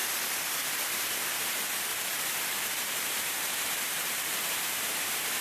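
River water pouring over a low concrete dam spillway, a steady rushing noise.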